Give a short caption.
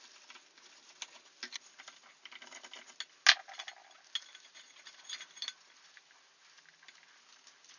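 Hand tools working on a rusty small tiller engine as it is stripped down: a busy run of light metallic clicks, ticks and clinks.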